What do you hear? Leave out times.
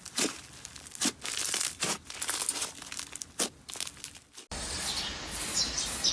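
Hands stretching and pressing slime, making crackling, tearing and popping clicks.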